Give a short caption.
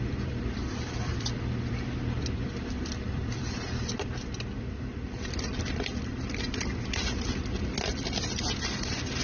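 Hands handling a tablet, its cardboard box and plastic wrapping: scattered clicks, taps and rustles over a steady low hum.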